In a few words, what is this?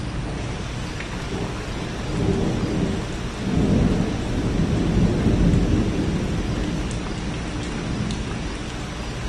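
thunderstorm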